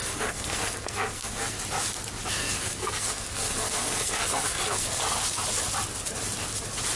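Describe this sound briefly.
German Shepherd dogs panting as they run about, with scattered rustling and footfalls in the grass.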